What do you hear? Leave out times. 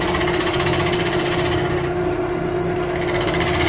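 A wood lathe runs with a steady motor hum while a bowl gouge cuts across the face of a spinning spalted-log blank, flattening it. The rough cutting noise comes and goes as the tool moves.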